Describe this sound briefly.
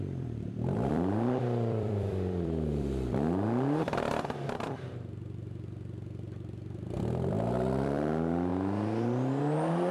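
Hyundai Genesis Coupe's tuned 2.0-litre turbocharged four-cylinder through a TurboXS RS single-exit turboback exhaust. It idles steadily.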